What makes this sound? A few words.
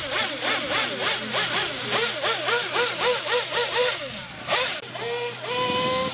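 nitro RC engine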